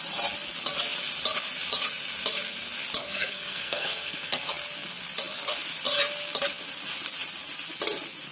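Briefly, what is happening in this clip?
Fried tofu sizzling in a frying pan while it is stirred and scraped with a cooking utensil, with frequent clicks and taps of metal on the pan and a few short rings.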